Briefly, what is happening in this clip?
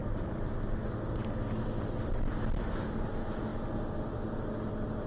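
Mercedes-Benz Citaro city bus diesel engine idling, with two pairs of short high beeps.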